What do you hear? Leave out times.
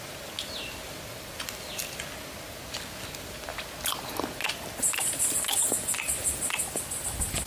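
Campfire of sticks and bamboo crackling.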